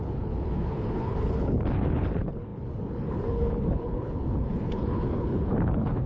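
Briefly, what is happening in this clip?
Wind rushing over a chest-mounted action camera's microphone as it swings through the air on a booster (propeller) thrill ride, with a steady whine running underneath.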